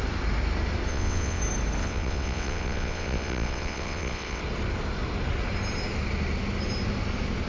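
A sightseeing bus running through city streets, heard from on board: a steady low engine drone with road rumble and a little traffic noise.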